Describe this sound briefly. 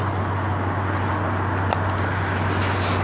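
Steady noise of trucks on the road.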